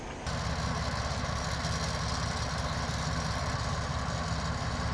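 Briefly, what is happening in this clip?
Emergency-vehicle siren wailing in slow sweeps: it falls, rises and falls again over a noisy outdoor background.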